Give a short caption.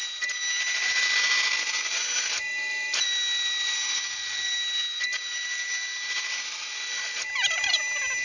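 CNC router spindle running with a steady high whine while cutting wood.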